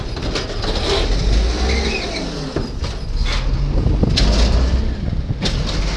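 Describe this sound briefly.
Automated side-loader garbage truck running, its engine revving up and down several times as it drives the hydraulic arm, with clanks and knocks as the arm grips and lifts a recycling cart.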